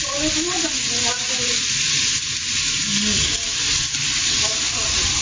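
Chicken pieces sizzling on a hot sac griddle, a steady frying hiss, while metal tongs move the pieces around.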